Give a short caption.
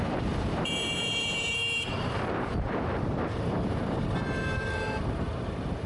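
Rush of wind and engine noise from a motorcycle on the move.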